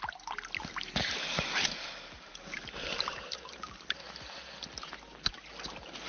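A wet landing net with a bream in it being handled: rustling and scattered sharp clicks and knocks, with a faint trickle of water.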